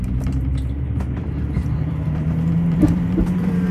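Engine and road noise heard inside a moving motorhome's cabin: a steady low hum. A low engine note comes in about two seconds in and climbs slightly, and there are a couple of light knocks a little after three seconds.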